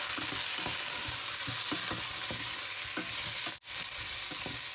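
Chicken pieces and sliced onion sizzling in hot oil in a stainless steel pot while a spatula stirs them, with frequent scrapes and taps of the spatula against the pot. The sound cuts out for a moment about three and a half seconds in.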